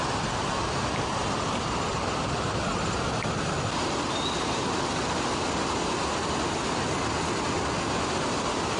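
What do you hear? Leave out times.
Steady outdoor rushing noise with no speech.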